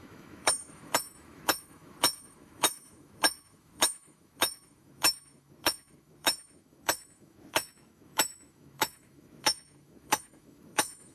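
A 3-pound hand hammer forging a hot railroad spike on a steel anvil: about eighteen even blows, a little under two a second, each with a bright metallic ring. They start about half a second in and stop shortly before the end.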